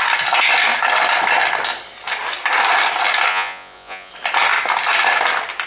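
Fried little-millet rice-finger snacks rattling and clattering against a plastic plate as a hand stirs, scoops and drops them, in three bursts of dense clicking with short pauses between.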